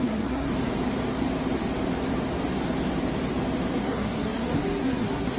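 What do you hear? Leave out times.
Passenger train pulling slowly out along the platform: a steady rumble with a constant low hum, and a few faint, brief high clicks.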